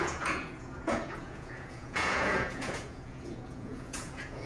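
Butchering a lamb leg on a plastic cutting board: a few short scrapes and knocks of the knife, the chain-mail glove and the meat against the board, the loudest a scrape of about half a second roughly two seconds in.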